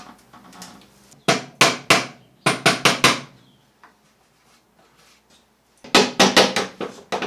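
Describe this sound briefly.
A hammer knocking on plywood shelf parts in two runs of quick, sharp blows.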